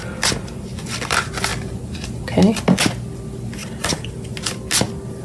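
A deck of tarot cards being shuffled by hand, with soft card rustling and a handful of sharp snaps of cards.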